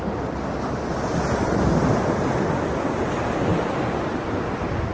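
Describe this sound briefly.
Small waves breaking and washing up a sandy beach: a steady surf wash that swells and eases, starting after a moment of silence. Wind gusts buffet the microphone in the later part.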